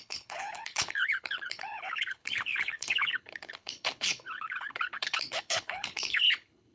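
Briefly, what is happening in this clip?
Pet budgerigars warbling and chattering at a mirror: a busy, near-continuous stream of chirps, squeaks and clicks with a few brief pauses.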